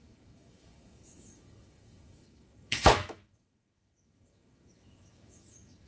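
A single sharp shot about three seconds in: a pellet fired from a Gamo G-Magnum 1250 air rifle at the bottle-and-can targets. Faint bird chirps sound before and after it.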